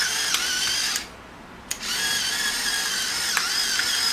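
Electric pepper mill grinding mixed peppercorns: its small motor whines, dipping in pitch now and then. It stops about a second in and starts again about a second later. The peppercorns are rather coarse for the mill, but it still manages.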